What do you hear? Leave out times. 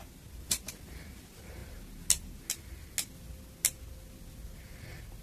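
Sharp, irregular clicks and taps, about nine in all, as a selfie stick's plastic phone clamp and metal shaft are handled and adjusted.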